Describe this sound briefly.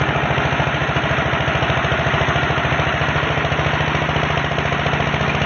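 Single-cylinder 8.5 hp diesel engine running steadily, driving a multi-purpose chopper and grinder mill.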